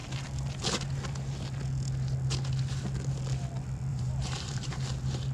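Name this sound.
motor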